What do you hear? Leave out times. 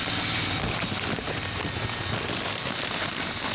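Newspaper rustling and crinkling in irregular crackles as it is folded and wrapped around a potted plant's root ball, over a steady background hiss.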